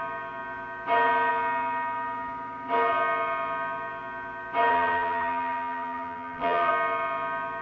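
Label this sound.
church bell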